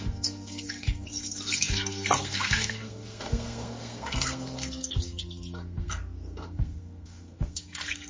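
Water poured into an empty nonstick wok, splashing and running, loudest about one to three seconds in, then a cup of liquid poured in near the end.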